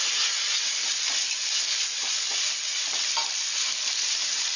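Chopped vegetables and ginger-garlic paste sizzling steadily in hot oil and ghee on high flame in a non-stick kadai, stirred with a spatula that scrapes the pan a few times.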